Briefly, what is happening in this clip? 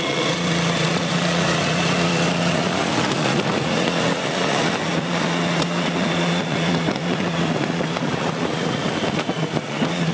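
Yamaha RZ350 two-stroke parallel-twin motorcycle engine running at road speed, its pitch rising and falling again and again with the throttle through the bends.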